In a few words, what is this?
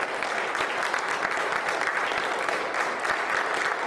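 applause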